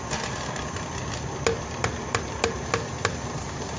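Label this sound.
lentils pouring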